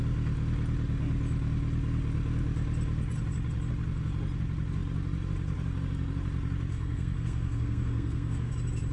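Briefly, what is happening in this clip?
Kawasaki Ninja 1000's inline-four engine running steadily as the bike rolls down a rough boulder track, with rattling from the bike jolting over loose stones.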